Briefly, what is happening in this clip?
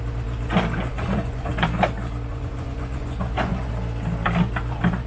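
Case 580C backhoe's engine running steadily under a digging load.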